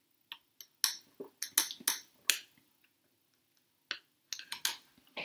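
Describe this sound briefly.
Drinking a blended iced coffee through a metal straw from a glass: quiet sips and small clicks of the mouth and straw, bunched in two short runs.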